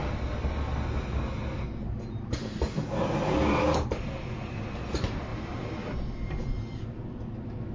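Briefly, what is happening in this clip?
The air pump of a home-built balloon printing rig running steadily.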